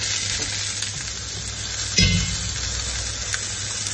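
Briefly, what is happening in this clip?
Breaded cusk fillets sizzling steadily in oil in a cast-iron skillet.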